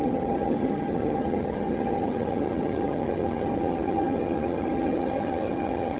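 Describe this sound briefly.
RER A MI09 double-deck electric train pulling out of the station: its traction motors give a whine that rises in pitch as it picks up speed.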